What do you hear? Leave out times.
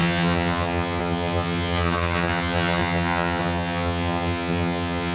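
Thunderstorm over the sea: a steady hiss of heavy rain and surf, broken again and again by sharp cracks of thunder.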